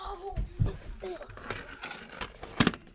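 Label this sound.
child voice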